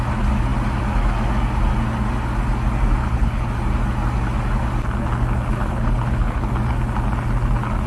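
Heavy rain pouring down in a steady, unbroken hiss, with a low steady hum underneath.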